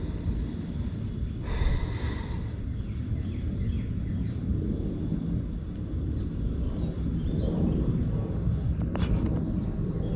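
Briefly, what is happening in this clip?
Outdoor ambience.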